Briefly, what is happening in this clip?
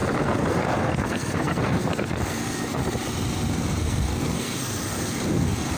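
Wind buffeting the microphone of a moving motorcycle, mixed with engine and road noise.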